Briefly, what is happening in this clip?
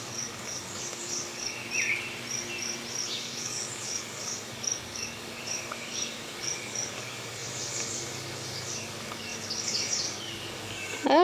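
Insects and birds chirping: a steady, evenly spaced series of short high chirps runs throughout, with irregular bird chirps scattered over it.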